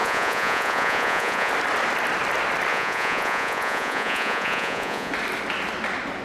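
Audience applauding, with the clapping dying away near the end.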